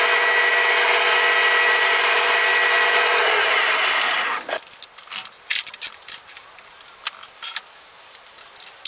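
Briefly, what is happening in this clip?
Small benchtop metal lathe running with a steady whine while a metal rod is turned down.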